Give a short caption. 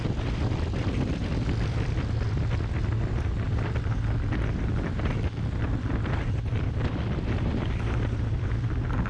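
Small motor scooter engine running steadily at cruising speed, a constant low drone, with wind noise buffeting the camera microphone.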